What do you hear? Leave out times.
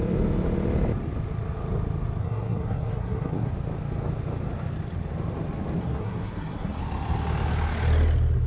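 Motorcycle engine running steadily on the move.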